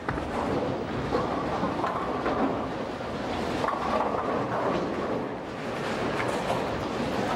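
Steady rumble of a busy bowling alley: balls rolling down the wooden lanes and pinsetter machinery running, with a few sharp knocks of balls or pins.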